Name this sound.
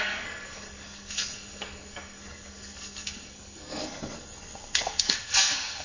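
handling noise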